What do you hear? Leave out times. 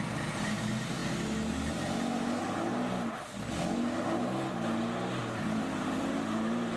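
Lifted Dodge Ram's Cummins turbo-diesel held at high revs while its rear tyres spin and smoke on the pavement: a burnout, the truck straining against a load too heavy for it to pull.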